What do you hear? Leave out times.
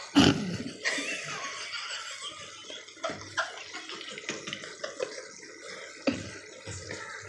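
Dal cooking in a steel pan: watery bubbling and sizzling of the liquid.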